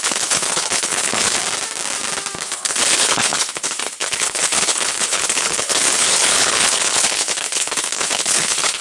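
Consumer firework shooting crackling comets skyward: a dense, continuous crackle and hiss of burning stars, peppered with sharp pops, cutting off suddenly near the end.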